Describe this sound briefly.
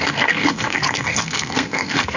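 Close-miked mukbang eating: a few loud slurps of chewy spicy jjolmyeon noodles, with steady wet chewing and small mouth clicks in between.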